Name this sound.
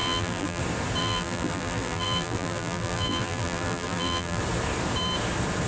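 heart monitor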